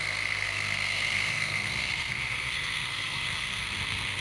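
Electric multi-speed orbital waxer running at medium speed, its pad buffing wax on a wooden cabinet: a steady high motor whine over a low hum.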